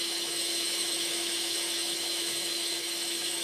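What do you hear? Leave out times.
YT6601 2 kW electric snow blower running with a steady motor whine over a rushing noise.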